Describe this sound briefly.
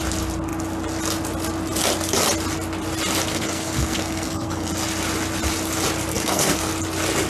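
Packs of plastic card toploaders being handled and unwrapped: faint rustling and crinkling of plastic, with a few sharper crackles.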